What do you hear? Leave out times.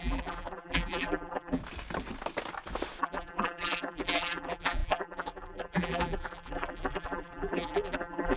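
Kitchen knife tapping and scraping chopped tomatoes and onions across a wooden cutting board and into a baking tray: a run of irregular knocks and scrapes.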